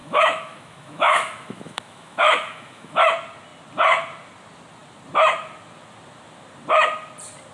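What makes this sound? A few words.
dog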